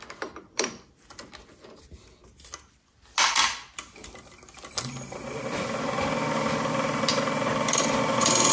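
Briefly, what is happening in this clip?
Solid brass being cut on a wood lathe with a hand-held turning tool: a steady grinding scrape over the lathe's hum, growing loud and shrill in repeated swells as the tool bites.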